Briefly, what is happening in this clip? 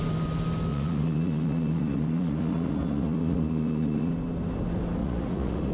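The supercharged four-cylinder engine of a 2022 Kawasaki Ultra 310 LX jet ski running under way at a steady throttle: an even engine drone at one pitch, over a steady rush of noise.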